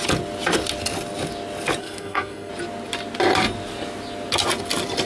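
A screwdriver prying and levering at a transformer soldered to a circuit board, giving irregular sharp clicks and scraping knocks of metal on metal and plastic. The loudest knock comes about three seconds in.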